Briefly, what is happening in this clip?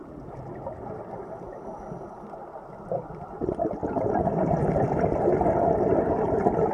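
Scuba diver breathing underwater through a regulator.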